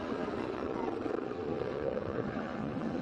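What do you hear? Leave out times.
A large transport helicopter flying low overhead: steady rotor chop and turbine noise, loud and unchanging throughout.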